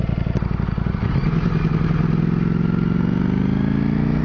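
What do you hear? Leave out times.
Ducati Streetfighter V4's V4 engine running at low, steady revs.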